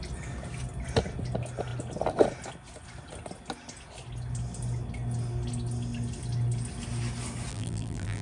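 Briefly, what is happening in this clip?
Engine oil dripping under the car.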